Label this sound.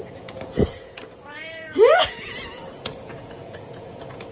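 cat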